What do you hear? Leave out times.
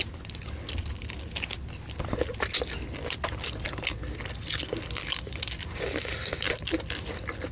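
Close-miked mukbang eating: two people chewing and biting food, with many short sharp crunches and smacks.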